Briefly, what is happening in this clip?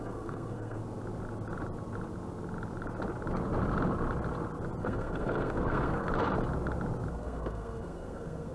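Truck engine and road noise rumbling steadily from inside the cab.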